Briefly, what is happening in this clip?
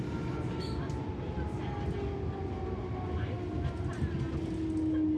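Hong Kong MTR M-Train electric multiple unit running, heard from on board: a steady rumble of wheels and running gear.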